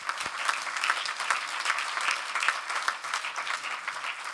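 An audience clapping steadily: the many quick claps of a large seated crowd in a conference hall.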